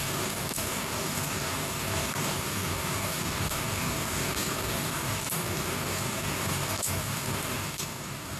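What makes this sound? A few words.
frying food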